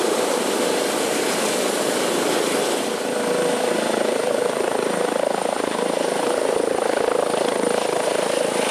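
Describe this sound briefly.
Medical rescue helicopter running on the ground and lifting off.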